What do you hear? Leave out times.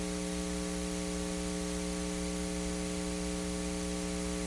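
Steady electrical mains hum with a buzzy edge, unchanging in pitch and level, over faint hiss: an electrical fault in the audio feed rather than the sound of the room.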